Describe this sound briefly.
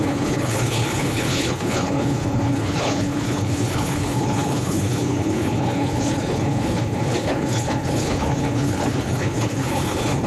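Sumitomo 490 hydraulic excavator's diesel engine running steadily under load with its hydraulics whining, while the bucket digs and scrapes through soil with occasional knocks.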